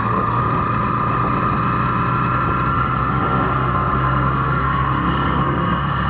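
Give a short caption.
Zontes T350 motorcycle's single-cylinder engine running under way at a steady road speed, with wind rushing over the microphone.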